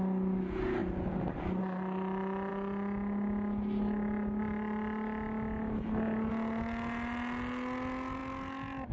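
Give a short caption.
Audi S4's supercharged V6 with an AWE Touring exhaust, heard from inside the cabin while driven hard on track.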